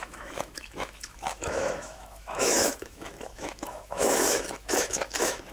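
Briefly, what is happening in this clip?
Instant noodles in spicy soup being eaten with chopsticks: several loud slurps, with wet chewing and biting between them.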